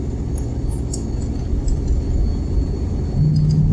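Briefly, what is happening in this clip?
Car engine and road noise heard from inside the cabin through a dashcam microphone: a steady low rumble with scattered light rattles and clicks.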